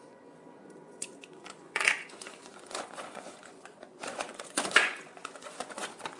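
Thin plastic sheet crinkling and crackling as a cooled, brittle slab of jaggery-and-chickpea chikki is peeled and lifted off it, with sharp little clicks and snaps; loudest about two seconds in and again around five seconds.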